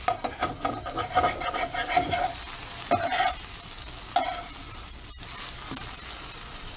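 Eggs and sausage frying in a nonstick pan with a steady sizzle, while a utensil scrapes around the pan and knocks against it about three times.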